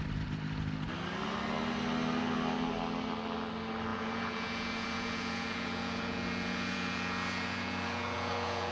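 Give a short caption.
Engine and propeller of a motorized hang-glider trike running steadily.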